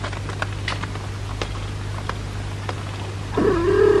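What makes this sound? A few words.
kitten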